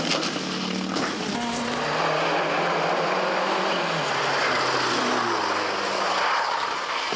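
Rally car engine revving hard, its pitch climbing and dropping repeatedly with gear changes and lifts, over heavy road and tyre noise. A single sharp knock near the end.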